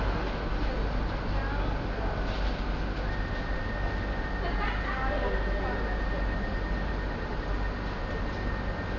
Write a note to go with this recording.
At the platform no.1 of Luxemburg main station. The sounds of a train standing at the platform - engine running - passengers entering the train - a youth group at the platform joking around - the train departure, international city soundmap - topographic field recordings and social ambiences